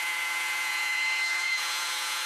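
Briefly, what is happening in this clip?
Ferris FB3000 stand-on leaf blower running at full throttle: a steady, high-pitched impeller whine over the engine's drone and the rush of air.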